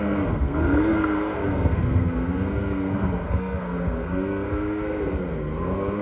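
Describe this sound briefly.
Can-Am Maverick X3 side-by-side's turbocharged three-cylinder engine revving up and down under load as it climbs a steep muddy rut.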